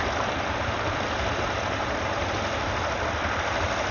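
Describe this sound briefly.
Vintage tractor engine running steadily under load while it pulls a mounted plough, mixed with a steady hiss.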